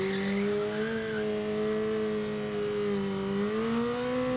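Suzuki GSX-R1000 inline-four engine held at steady high revs during a burnout, the rear tyre spinning on the spot. The note stays level, then rises a little near the end.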